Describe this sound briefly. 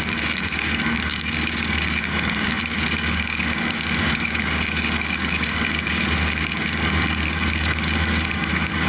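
Cessna 172's piston engine and propeller running steadily in flight, a constant low drone with rushing air, heard inside the cabin.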